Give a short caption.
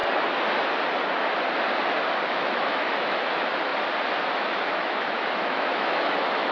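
Ocean surf washing against a rocky shore: a steady, even wash with no separate breaking waves standing out.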